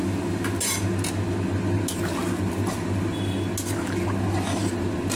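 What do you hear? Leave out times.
Metal spatula scraping and clinking against a kadai while stirring a watery curry, in a dozen or so irregular knocks, over a steady low hum.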